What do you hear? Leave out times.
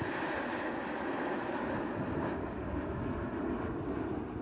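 Formation of nine BAE Hawk T1 jet trainers flying past.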